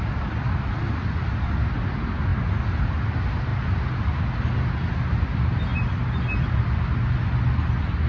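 Wind buffeting the microphone: a steady low rumble that rises and falls a little.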